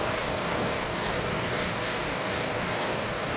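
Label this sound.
animal chirps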